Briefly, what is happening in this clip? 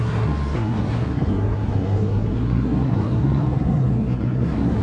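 Jet ski engine running steadily, its pitch shifting up and down a little several times as the throttle changes, with wind and water noise over it.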